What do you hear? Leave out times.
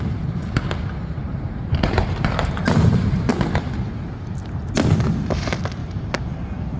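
Fireworks display.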